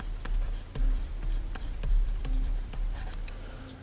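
Stylus writing on a pen tablet: faint, irregular small taps and short scratches as a few words are handwritten, over a low steady hum.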